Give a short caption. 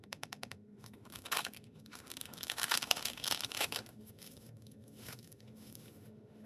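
Toy packaging being torn open and unwrapped by hand: paper and tissue paper tearing and crinkling with plastic crackle, in two spells.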